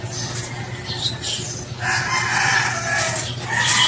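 A rooster crowing: one long, slowly falling call that starts about halfway through and runs on to the end, over a steady low hum.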